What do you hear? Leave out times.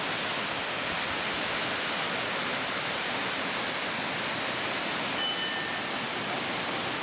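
Steady, even rushing of fast-flowing water, unchanging throughout.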